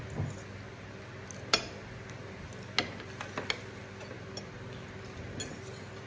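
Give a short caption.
Metal spoon and fork clinking and scraping against a ceramic bowl of soup, a scattering of sharp single clinks.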